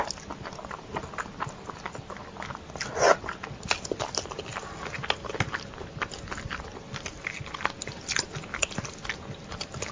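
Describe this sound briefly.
Close-miked eating of creamy pasta: wet chewing and lip smacks, with noodles slurped into the mouth, in irregular sharp clicks throughout.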